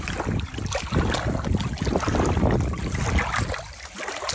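Water sloshing and splashing at the shoreline as a small crappie is let go into shallow, weedy water, with wind buffeting the microphone.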